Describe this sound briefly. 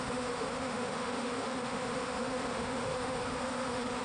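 Honeybee swarm in flight: a loud, steady hum of many bees pouring out of and around their hive.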